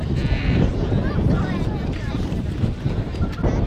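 Indistinct shouts and calls from voices on the pitch, with a short high-pitched call about half a second in. Wind rumbles on the microphone throughout.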